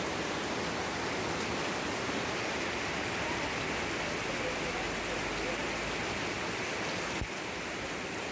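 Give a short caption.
Torrential rain pouring steadily onto a paved path and wet leaves, a dense even hiss of drops.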